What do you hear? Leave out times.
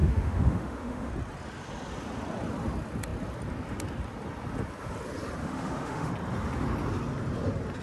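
City street traffic: cars and other motor vehicles passing on the road.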